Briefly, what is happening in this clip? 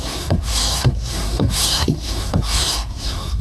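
Manual hand pump inflating an inflatable stand-up paddleboard.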